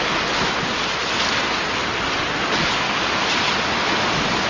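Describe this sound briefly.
Whitewater rapids on a river in high water, a steady, even rush of water with no breaks.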